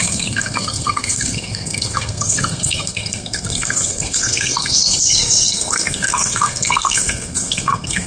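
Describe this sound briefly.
Shallow creek water trickling and dripping among stones in a low, rocky streambed, a steady patter of small drips.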